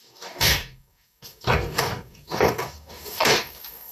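The hood of a Mercedes W220 S-Class being unlatched and raised: four sharp clunks about a second apart, each dying away quickly.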